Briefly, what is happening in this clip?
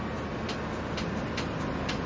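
Car engine idling steadily just after starting.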